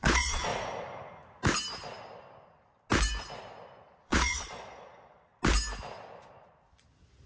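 Five shots from a Smith & Wesson 625 revolver firing .45 ACP, evenly spaced about a second and a half apart, each with a trailing ring that fades over about a second.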